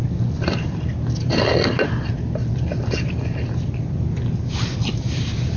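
Cats chewing and crunching food, with small scattered clicks over a steady low hum. A single sharp knock comes about two seconds in.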